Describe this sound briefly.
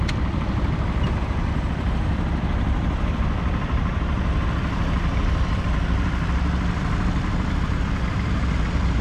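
A 1961 Massey Ferguson 65 tractor's 3.3-litre four-cylinder diesel engine running steadily, pulling a two-furrow reversible plough.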